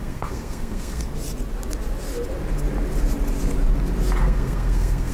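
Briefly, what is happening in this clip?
Wooden knitting needles clicking faintly now and then, with soft yarn rustling, as stitches are knitted by hand.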